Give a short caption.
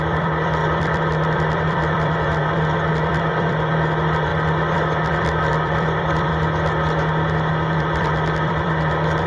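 CFMoto ATV engine running at a steady cruising speed as the machine drives along a snowy road, a strong steady low hum under constant running noise with no change in engine speed.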